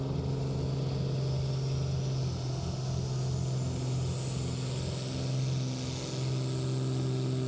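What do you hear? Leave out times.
Super Sport pulling tractor's turbocharged engine running loud and hard under load.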